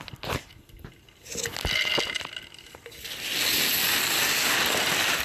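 Plastic protective sheeting crinkling and rustling as it is handled and lifted, after a few light taps. The rustle swells to its loudest in the second half and fades near the end.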